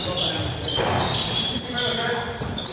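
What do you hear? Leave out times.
Basketball game in a gym: the ball bouncing on the hardwood floor, short high sneaker squeaks, and indistinct players' voices, all echoing in the large hall.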